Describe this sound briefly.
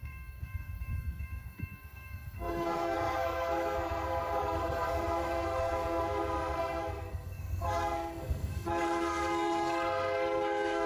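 A BNSF diesel freight locomotive's multi-tone air horn sounds the grade-crossing warning.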